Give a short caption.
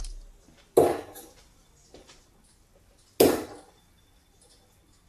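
A quick run of small clicks, a score being keyed into a computer.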